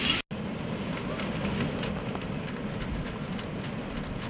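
Loud steam hiss from a live-steam model locomotive, cut off abruptly about half a second in. It is followed by a quieter, steady outdoor noise with faint, irregular clicks.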